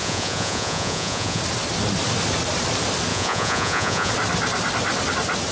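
A dog panting fast, a quick run of short breaths for about two seconds around the middle, over a steady background hiss. A brief hiss near the end.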